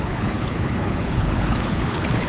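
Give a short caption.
Steady low rumble of road-vehicle noise.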